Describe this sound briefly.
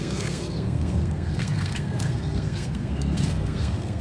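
Packing sheet rustling and crinkling as it is pulled off the top of a new washing machine.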